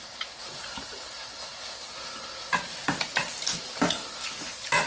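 Chopsticks clinking and scraping against a stainless steel bowl while mixing noodles. It is a run of irregular short clinks that begins about two and a half seconds in, with the two loudest near the end.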